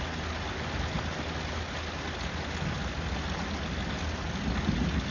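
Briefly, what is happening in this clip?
Thunderstorm at night: steady rain noise.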